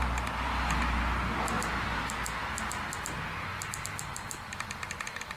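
Short runs of button clicks from an e-bike's handlebar display control pad, pressed again and again as the battery-voltage setting is stepped up. A low hum underneath fades away over the first few seconds.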